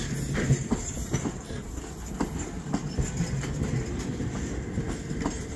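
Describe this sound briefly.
Strasburg Rail Road passenger coaches rolling past close by: a steady rumble with wheels clacking over the rail joints.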